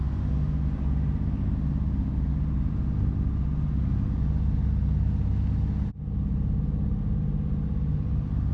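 Sailboat's inboard diesel engine running steadily under way: a low, even drone that briefly drops out about six seconds in.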